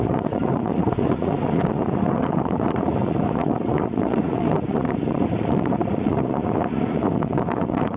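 Wind buffeting the microphone with a steady crackle over the steady noise of a Boeing 757's jet engines at takeoff power as the airliner accelerates down the runway.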